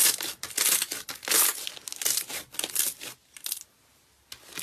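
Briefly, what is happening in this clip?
Hands kneading, pressing and stretching thick glossy slime, making dense runs of sticky clicks, pops and crackles.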